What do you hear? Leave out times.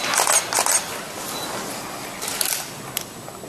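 Camera shutters clicking in scattered single clicks and short bursts.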